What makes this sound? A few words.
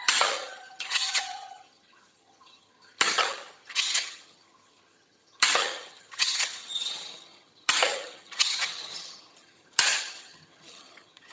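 airsoft pistol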